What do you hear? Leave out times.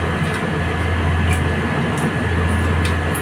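A steady low hum with a faint hiss over it, and scattered faint crisp clicks from chewing crunchy vegetable snack sticks.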